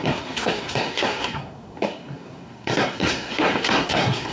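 A plastic spoon stirring and scraping a thick, foamy slime mix of shaving foam and face mask in a plastic bowl: quick clacking strokes, about four or five a second. They pause for about a second partway through, then start again.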